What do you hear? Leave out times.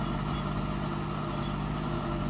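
Deutz-Fahr Agrolux 70 tractor engine running steadily while driving a rotary tiller through the soil.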